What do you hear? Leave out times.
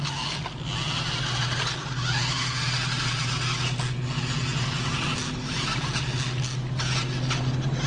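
Small electric motors and gearboxes of toy RC rock crawlers whining in stop-and-start bursts as the throttle is worked on and off, with tyres scraping over rock and a steady low hum underneath. The trucks are running on weak batteries.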